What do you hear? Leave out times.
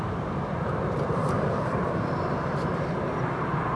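Airbus A350's Rolls-Royce Trent XWB jet engines running as the airliner rolls along the runway during a touch-and-go.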